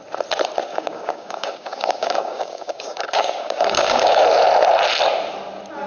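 Irregular sharp clicks and crackles, building into a louder, steady scraping noise about three and a half seconds in that fades away near the end.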